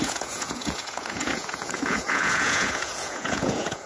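Irregular crunching and crackling footsteps on hard frozen snow in deep frost, with a soft rushing noise about two seconds in.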